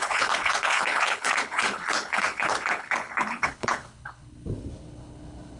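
Audience applauding with many hands, the clapping thinning out and stopping about three and a half seconds in. A short low thump comes near the end.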